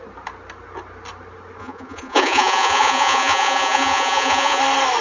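Electric blender switched on abruptly about two seconds in and running loud and steady with a whining motor tone, its pitch sagging slightly near the end.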